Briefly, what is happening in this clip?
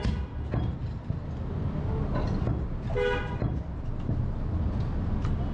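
Heavy butcher's knife chopping goat meat on a wooden log block: sharp chops at irregular intervals.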